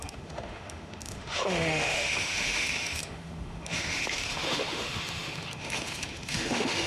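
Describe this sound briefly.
Small waves lapping at a fishing boat's hull with wind.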